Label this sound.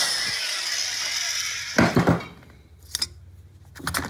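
valve seat grinder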